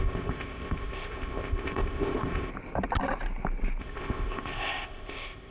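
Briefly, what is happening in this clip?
Dirt bike engine running at low speed on a steep, rocky downhill.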